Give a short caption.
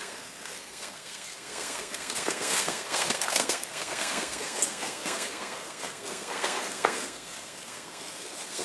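Gear being handled and packed away: irregular rustling, scraping and small clicks.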